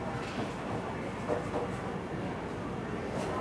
Walking through the traditional market, Traffic Sound
Sony Hi-MD MZ-RH1 +Sony ECM-MS907